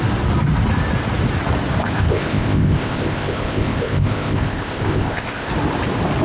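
Steady rush of pond water around a crowd of koi at the surface, with low, uneven wind rumble on the microphone.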